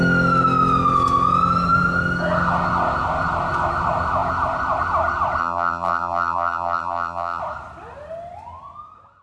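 Emergency vehicle siren: a slow rising-and-falling wail that switches about two seconds in to a fast yelp of roughly four sweeps a second, then winds down and fades out shortly before the end.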